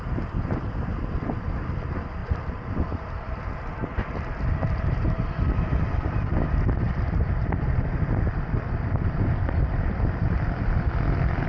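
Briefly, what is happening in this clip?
Wind rumble on the microphone and road noise from a moving bicycle.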